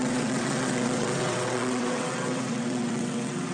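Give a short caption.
Scag V-Ride stand-on commercial mower's 30 hp engine running steadily with the blades cutting grass.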